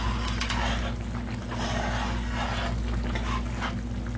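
Metal spoon stirring boiling jambalaya (rice, broth, pork and sausage) in a cast iron pot: soft wet sloshing swishes about once a second.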